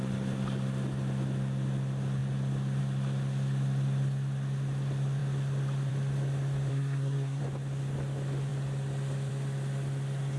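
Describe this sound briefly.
Motorboat engine running steadily at a constant speed, its pitch stepping slightly a few times.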